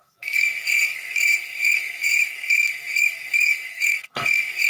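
Crickets chirping: a steady high-pitched trill pulsing about twice a second, cutting in abruptly about half a second in and dropping out for an instant near the end.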